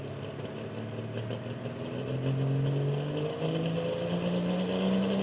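Diesel pickup engine under full load pulling the sled, revving up with its pitch climbing steadily and stepping up about three and a half seconds in.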